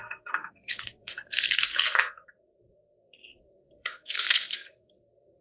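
Kitchen knife slicing through a bunch of fresh fiddlehead fern stems on a ceramic plate, in several short cutting strokes with a pause about two seconds in.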